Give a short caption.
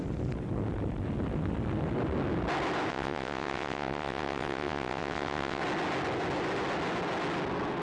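Air-combat sound on an old newsreel soundtrack.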